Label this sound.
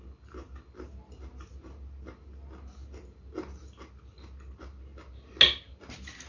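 chewing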